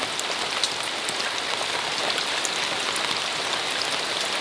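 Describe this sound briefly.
Steady rain falling, a dense even patter with fine drop ticks.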